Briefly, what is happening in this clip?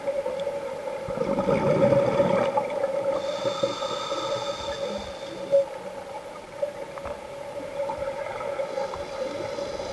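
Scuba diver breathing on a regulator, heard underwater.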